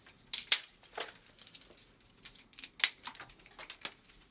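Freshly lit wood fire crackling as it catches, with scattered irregular sharp pops, the loudest about a second and about two and a half seconds in.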